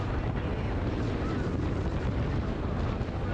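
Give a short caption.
Bay boat running fast across open sea: a heavy rush of wind on the microphone over engine and hull-on-water noise.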